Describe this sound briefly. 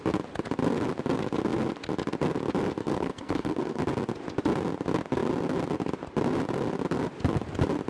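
Daytime Maltese fireworks battery.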